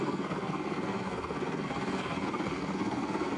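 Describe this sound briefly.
Sikorsky UH-60J rescue helicopter hovering: steady rotor beat and twin turbine engine noise.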